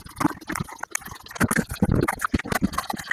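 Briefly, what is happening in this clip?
Irregular clicks and knocks of a screwdriver and hands working at the screws on the top of a plastic cordless-tool battery case.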